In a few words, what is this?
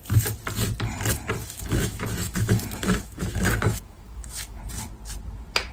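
seaweed sheet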